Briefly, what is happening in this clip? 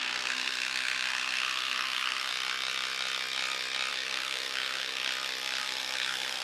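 Makita cordless impact driver driving a 6-inch lag screw into a log. It begins with a brief high whine as it spins in place.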